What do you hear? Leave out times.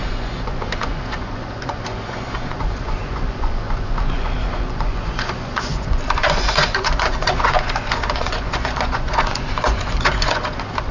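Irregular light clicks, taps and rattles of hands handling the plastic housing, power cord and wiring of a Lindhaus HF6 canister vacuum being reassembled, over a steady low hum.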